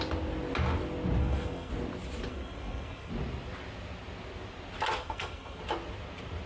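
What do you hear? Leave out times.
A spatula scraping and knocking against a plastic mixing bowl as a wet bread pudding mix is scooped out into a foil baking pan.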